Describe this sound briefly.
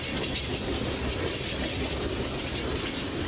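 Freight cars of a mixed freight train (tank cars, boxcars, gondolas) rolling past at close range.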